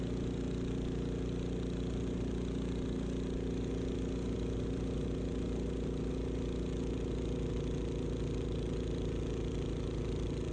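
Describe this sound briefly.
Craftsman two-stage snowblower's engine running steadily as it clears and throws deep snow.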